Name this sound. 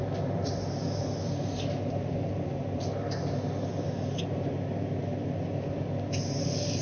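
spray paint can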